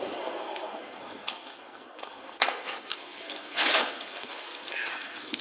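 Wet concrete poured from a plastic bucket into a form, coming out in a loud rush about three and a half seconds in, with a sharp knock a second before.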